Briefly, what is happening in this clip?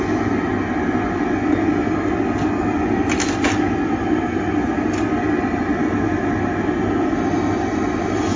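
Steady hum of a dental lab dust-extraction box running, with a handpiece bur trimming a milled full-arch zirconia bridge.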